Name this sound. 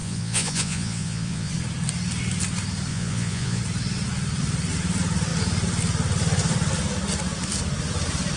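monkey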